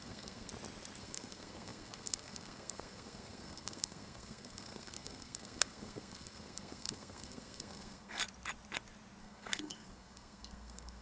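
Wood fire crackling, with irregular sharp pops and snaps over a faint hiss.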